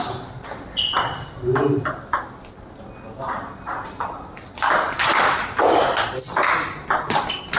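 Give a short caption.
Table tennis ball clicking off rackets and the table in rallies, the clicks coming in runs with short pauses between points.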